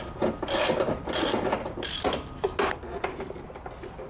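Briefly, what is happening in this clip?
Irregular clicking and rattling of hand tools and parts being worked by hand in an SUV's engine bay.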